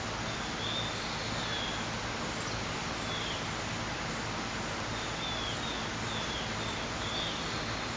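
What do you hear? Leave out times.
Outdoor garden ambience.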